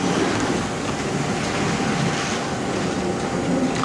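Heljan 00 gauge Class 14 model diesel locomotive running along the track: a steady whirr of its motor and wheels on the rails, with a faint steady whine.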